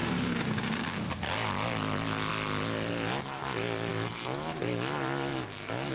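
Pro hillclimb motorcycle engine running hard under throttle, its pitch rising and falling again and again as the rider works it up the rutted hill.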